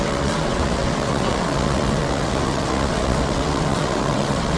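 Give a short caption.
A large stainless steel pot knocking and clanging against steel counters and a dish rack as it is handled.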